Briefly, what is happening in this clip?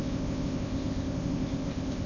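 A steady low mechanical hum with one constant mid-pitched tone running through it, unchanging throughout.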